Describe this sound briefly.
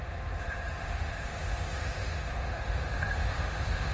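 A KiwiRail container freight train, hauled by two locomotives, approaching and growing steadily louder.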